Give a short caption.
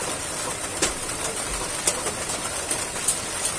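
Rain falling on a corrugated patio roof, heard from underneath: a steady patter.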